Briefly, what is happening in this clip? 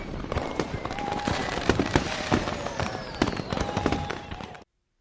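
Fireworks bursting in dense crackling bangs.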